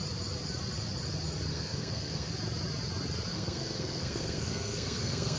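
Steady low rumble of distant motor traffic under a constant high-pitched drone, with no sudden sounds.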